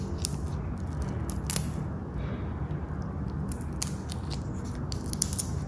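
Raw shrimp shell crackling and clicking as fingers peel it off, in quick irregular snaps with a few louder ones, over a low steady hum.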